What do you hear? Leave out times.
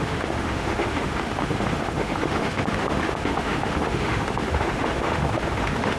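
Hoofbeats of Icelandic horses tölting past on a dirt track: a rapid, uneven patter of clicks that grows louder.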